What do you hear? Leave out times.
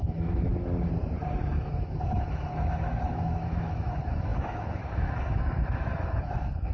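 Garage door opener running as the sectional garage door rolls up, with a steady motor tone.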